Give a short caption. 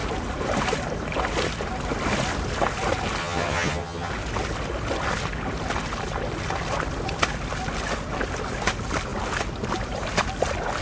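Footsteps splashing through shallow water.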